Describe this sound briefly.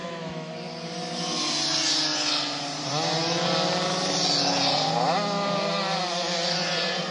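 Racing two-stroke mopeds lapping one after another, their high-revving engines rising and falling in pitch as each one passes and backs off for the roundabout, several often heard at once.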